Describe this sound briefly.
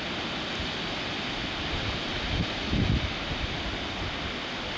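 Steady wash of low surf breaking on a sandy beach. A few short gusts of wind buffet the microphone.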